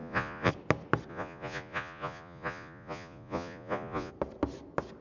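Chalk writing on a blackboard: an irregular run of sharp chalk taps and short strokes, about four a second, as letters are chalked.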